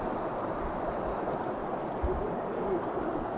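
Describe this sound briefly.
Mountain stream rushing over rocks, a steady wash of water.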